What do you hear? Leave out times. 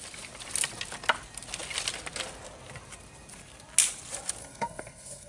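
Dry sticks and twigs being laid and stacked by hand, rustling and clicking against each other in scattered crackles.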